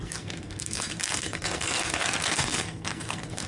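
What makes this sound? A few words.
card pack wrapper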